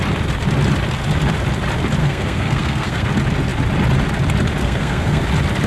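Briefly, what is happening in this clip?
Heavy rain falling on a Toyota 4x4's roof and windshield, heard from inside the cab, with the vehicle's engine running steadily underneath.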